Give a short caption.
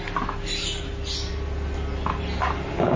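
Handling noise from a perforated-steel switching power supply and a plywood board being moved about on a tiled floor: scattered small knocks and scrapes.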